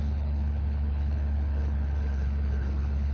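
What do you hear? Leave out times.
Komatsu D58P crawler bulldozer's diesel engine running under load in a steady low drone.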